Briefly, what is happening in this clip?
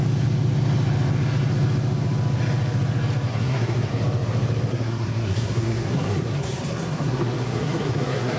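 Freight train's lead diesel locomotive sounding its air horn for a level crossing.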